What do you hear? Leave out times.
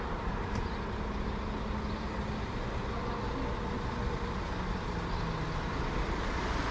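Street traffic passing close by: vehicle engines running over steady tyre and road noise.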